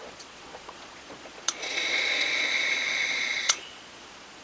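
A vape being fired and drawn on: a click of the fire button, then a steady whistling hiss of the hit for about two seconds, cut off by a second click as the button is released.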